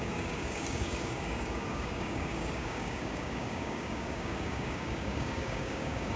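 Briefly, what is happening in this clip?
Steady engine rumble of heavy construction trucks working.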